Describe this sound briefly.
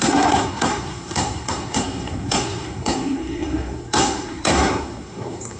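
Steel spoon tapping and scraping against a stainless steel pan while kesari is stirred.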